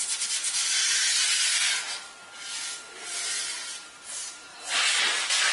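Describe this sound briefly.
Paintbrush bristles swishing over a wooden chair frame as water-based stain is brushed on, in a run of short, irregular strokes. Faint.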